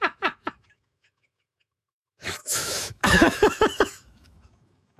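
A man laughing hard in a quick run of short bursts, breaking off for a moment, then a breathy rush of air and another run of laughter about two seconds in.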